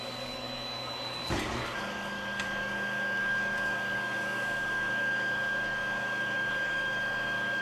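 Creality Ender 3 Pro 3D printer running through its auto-home: the stepper motors give a steady high whine with a low hum under it. A click comes about one and a half seconds in, and there the tones shift to a new steady pitch.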